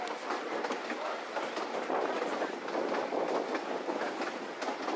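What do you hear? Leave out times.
Narrow-gauge train running along the track, heard from an open carriage window: a steady rumble with the wheels clicking over the rail joints.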